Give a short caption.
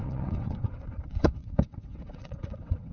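About four sharp snaps at uneven intervals as deer flies that have swarmed into the RV cabin are swatted.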